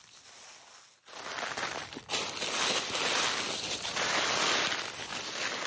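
Footsteps crunching through dry fallen leaves. Faint separate steps at first, then about a second in the crunching and rustling underfoot turns much louder and dense, continuing.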